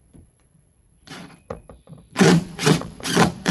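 Cordless drill driving the last screw through aluminium sheet into the roof framing, run in short pulses of the trigger: one brief whirr, then five loud bursts about two a second.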